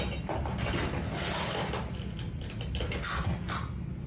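Hands handling a VFC SIG Sauer P226 MK25 gas airsoft pistol: irregular light scrapes and rustles with a few small clicks of the metal parts.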